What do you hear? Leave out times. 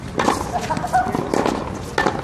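Tennis ball being struck by racquets and bouncing on a hard court during a rally.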